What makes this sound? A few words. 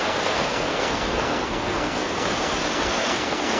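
wind and surf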